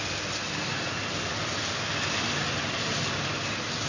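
Steady roadside traffic noise, with the low, even drone of vehicle engines running.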